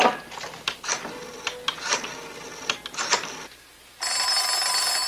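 A series of irregular knocks and clicks, the first the loudest. Then an old black rotary-dial desk telephone's bell rings once, for about a second.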